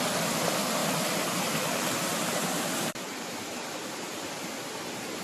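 Small waterfall rushing down rock into a pool: a steady wash of falling water that drops suddenly to a lower level about two and a half seconds in, then carries on evenly.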